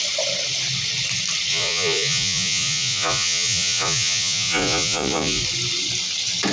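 Besan-coated potato chips deep-frying in hot ghee in a metal pan, a steady sizzling hiss. In the second half, several sharp clicks and knocks come from a spoon working among the chips against the pan.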